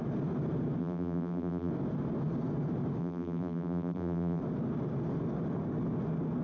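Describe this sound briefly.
Steady airliner cabin noise of an Airbus A330-200 in cruise, a deep, even rumble.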